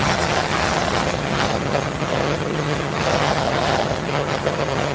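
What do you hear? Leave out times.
Steady wind rushing over the microphone, mixed with the wash of ocean surf breaking at the foot of the sea cliffs.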